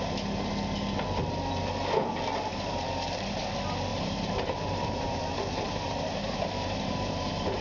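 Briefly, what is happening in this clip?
Diesel engine of a high-reach demolition excavator running steadily with a thin hydraulic whine.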